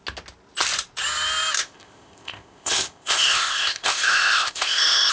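Red cordless impact driver spinning out the 3/8-inch intake manifold bolts on a Johnson 70 hp outboard powerhead, in about four short bursts, its motor whine bending up and down over the hammering rattle.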